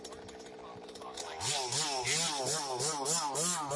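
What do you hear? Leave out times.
Small two-stroke gas engine of a large-scale RC dragster. It runs steadily.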